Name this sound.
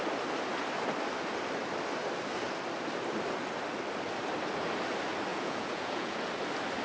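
ocean waves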